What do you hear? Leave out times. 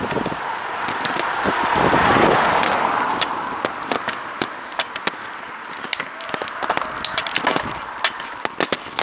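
Bicycle riding uphill, heard from the moving bike: irregular rattles and clicks from the bike and camera over the road surface.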